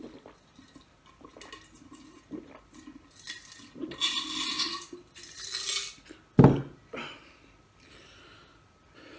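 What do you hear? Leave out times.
Eating and drinking noises: sipping and swallowing from a heavy glass beer stein, with small clicks and two longer noisy stretches.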